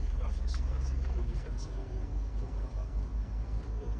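Interior noise of a MAN ND 313 double-decker city bus driving, heard from the upper deck: a loud low engine and road rumble that turns into an uneven throb about one and a half seconds in, with passengers talking indistinctly in the background.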